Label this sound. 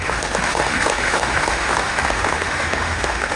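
applause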